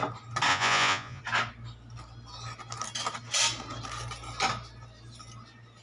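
A stack of thin gold bangles clinking and jingling against one another as they are handled, in several short bursts over a steady low hum.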